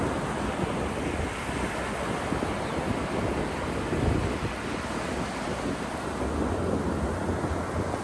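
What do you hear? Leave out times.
Ocean surf breaking and washing up the beach in a continuous roar, with a heavy rumble of wind on the microphone.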